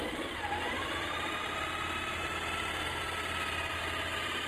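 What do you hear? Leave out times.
Corded jigsaw with a thin blade cutting a round hole through the plastic wall of a cistern tank. The motor whine runs continuously, its pitch drifting up and down as the blade works around the curve.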